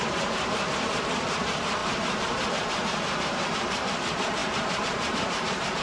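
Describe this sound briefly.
Bana fireworks burning: a loud, steady hissing rush of sparks with fine, rapid crackling, with crowd voices under it.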